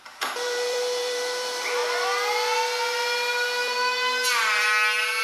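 Electric power tool switched on: its motor starts with a whine that rises in pitch and settles, then the pitch shifts abruptly about four and a half seconds in, as the tool takes up load or changes speed.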